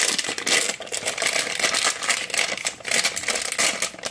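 Plastic bag of gingerbread cookie mix crinkling and rustling as hands pull at its top to open it: a dense run of crackles with a short lull about a second in.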